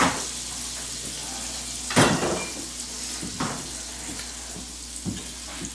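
Pieces of beef tongue sizzling in butter in a frying pan, a steady frying hiss. A few knocks and clinks of kitchen things being handled cut in, the loudest about two seconds in.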